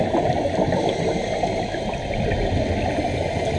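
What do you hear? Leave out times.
Underwater sound picked up through a GoPro's sealed housing: a steady, muffled rush of water noise with the gurgle of scuba divers' exhaust bubbles.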